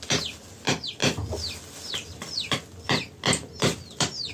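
Sharp knocks repeated at an uneven pace, about two a second, with chicks cheeping in short, high, falling peeps between them.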